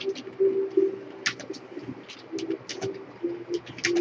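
Irregular light clicks, a few a second and loudest about one and a half seconds in, over a low, broken hum.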